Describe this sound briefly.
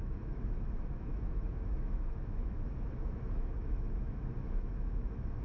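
Steady low rumble of road and tyre noise from a car driving, with three brief sharp clicks.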